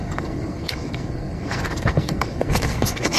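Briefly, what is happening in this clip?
Rubber-gloved hand rubbing and smearing oven cleaner over a greasy gas stovetop.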